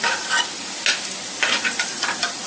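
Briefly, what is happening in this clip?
Hot coconut oil sizzling faintly as fried rava bondas are lifted out with a slotted metal skimmer. The skimmer clinks and scrapes against the pan at uneven intervals.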